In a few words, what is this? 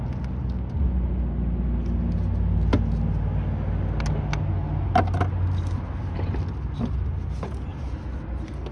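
car repair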